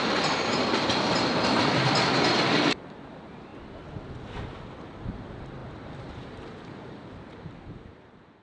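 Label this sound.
ambient noise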